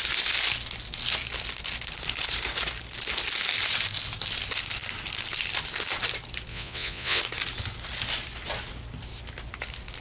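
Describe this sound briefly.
Foil wrappers of Bowman baseball card hobby packs being crinkled and torn open by hand.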